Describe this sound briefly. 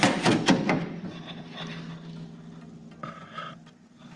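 Thin sheet-steel floor patch panel being handled and pressed into place against the cab floor, the metal rubbing and flexing.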